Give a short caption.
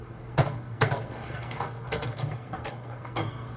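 Metal oven rack and tray clinking and knocking against the oven's shelf runners as they are slid into place: a few scattered light knocks over a steady low hum.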